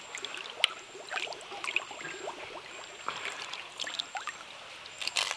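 Water splashing and dripping in short irregular bursts as small fish are taken by hand from a bucket of water and released into a shallow pond.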